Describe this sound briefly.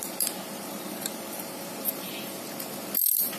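Socket-set ratchet handle clicking.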